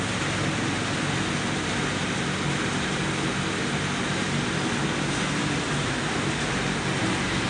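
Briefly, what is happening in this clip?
Machinery of a circuit-board recycling plant running steadily: a constant motor hum under an even rushing noise, unchanging throughout.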